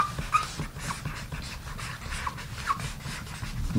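Pens scratching on paper pads in quick short strokes, with a few brief squeaks from the pen tips; faint.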